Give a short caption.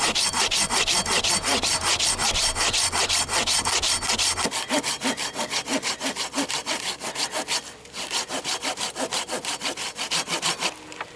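Silky Pocket Boy 170 folding saw cutting through dead wood with quick, rhythmic back-and-forth rasping strokes, in several short runs with brief pauses between them.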